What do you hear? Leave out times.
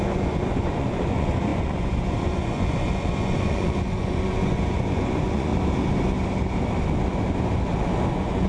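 Suzuki Bandit 600's inline-four engine running as the motorcycle rides along.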